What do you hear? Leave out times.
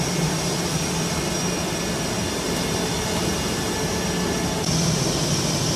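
Navy F/A-18 Hornet jet engine running on the ground: a steady high turbine whine over a low rumble.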